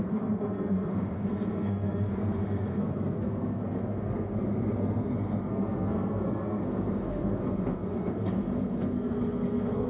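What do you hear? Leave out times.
Osaka Metro 21 series subway train running, heard from inside the car.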